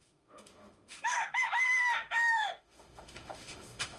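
A rooster crowing once, about a second in: a multi-part crow lasting about a second and a half, its last note falling in pitch.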